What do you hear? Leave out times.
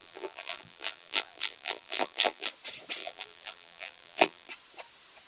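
Hard plastic clicks and taps as the reflector head and threaded bezel ring of a rechargeable handheld torch are fitted and turned by hand.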